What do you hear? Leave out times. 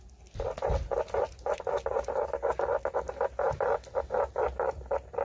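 Stone pestle working a wet garlic-and-herb paste in a granite mortar.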